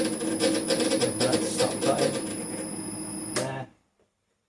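Metal lathe running under power on a screw-cutting pass, cutting a 5 tpi Acme internal thread in bronze: a rapid mechanical clatter over a steady hum. It cuts off abruptly just under four seconds in.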